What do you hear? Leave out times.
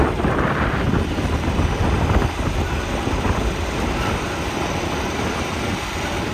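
Car driving over a rough, rutted dirt track, with engine and tyre rumble and wind buffeting the microphone.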